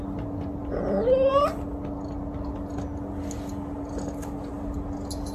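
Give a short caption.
Domestic cat meowing.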